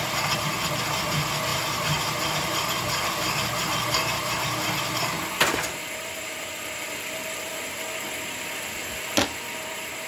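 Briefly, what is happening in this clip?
Connecting-rod honing machine running with a steady hum.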